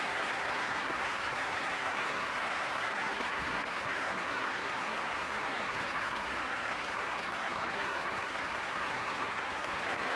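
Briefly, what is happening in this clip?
Large stadium audience applauding steadily.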